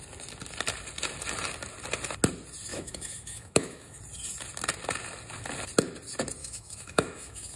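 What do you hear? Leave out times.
Reformed white gym chalk being crushed in bare hands.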